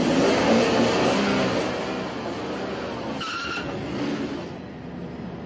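A white van pulling away through a crowd, with engine and tyre noise mixed with crowd commotion. It is loudest at first and fades as the van leaves. A brief high tone sounds about three and a half seconds in.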